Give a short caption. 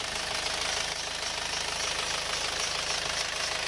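Isuzu Panther four-cylinder turbo diesel idling with its steady clatter, the microphone close in the engine bay. The engine runs smooth and even, though its compression is starting to leak as blow-by.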